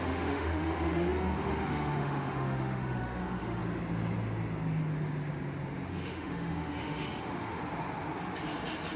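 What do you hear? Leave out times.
Road traffic: cars and vans passing on the road below, with engine and tyre noise.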